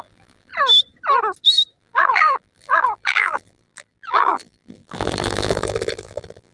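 Grey francolin calling: a quick run of short, harsh notes falling in pitch, often in pairs, with brief thin high peeps between them. The calls stop about four seconds in, and a rapid rattling noise follows for over a second.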